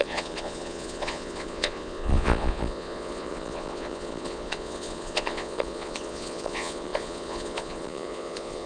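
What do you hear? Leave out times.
MSR canister camp stove burner running steadily under a frying pan.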